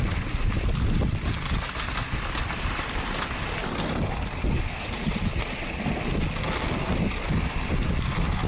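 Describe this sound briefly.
Wind rushing over the microphone as a mountain bike descends a dirt trail, with a steady rumble of tyres and a few sharp knocks from the bike over bumps.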